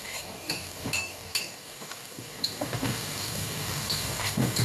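Minced mutton being scraped off a bowl with a metal spoon into a hot frying pan. There is a loud sizzle right at the start, then sharp clinks of the spoon against the bowl and pan over a steady frying sizzle.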